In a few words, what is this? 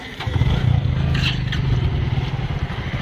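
motorcycle engine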